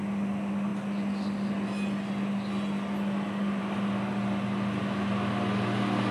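Steady low drone of an engine running in the background, growing louder toward the end.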